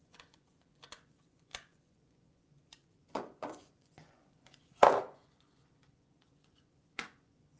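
Small clicks and taps of a screwdriver and screws working on an SSD mounting bracket, with a few louder sharp knocks, the loudest about five seconds in.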